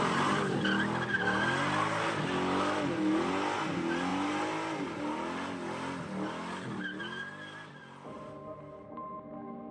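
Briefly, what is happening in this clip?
A car engine running at a steady pitch.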